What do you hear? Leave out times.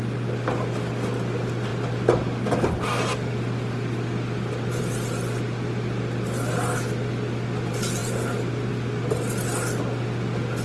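Knife blade being stroked back and forth on a multi-stone oil sharpening stone.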